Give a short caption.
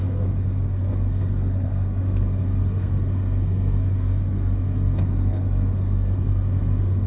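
Steady low hum of an idling diesel truck engine.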